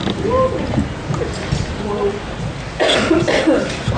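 Low murmur of audience voices, then a loud cough in a few quick bursts about three seconds in.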